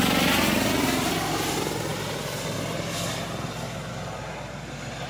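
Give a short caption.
Helicopter rotors beating in a fast steady chop.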